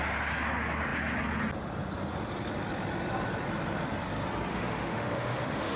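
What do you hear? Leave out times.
Road traffic with a steady low engine hum running underneath.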